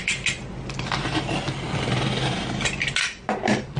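A cardboard package being handled and opened on a table: scattered clicks and knocks, with a soft scraping rustle through the middle and a few louder knocks near the end.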